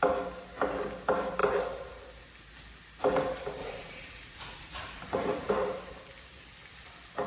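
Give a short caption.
Onion and red bell pepper scraped off a wooden cutting board into a frying pan of achiote butter and stirred, with a dozen or so separate knocks of knife and utensil on board and pan, some ringing briefly, over a faint sizzle of the vegetables frying.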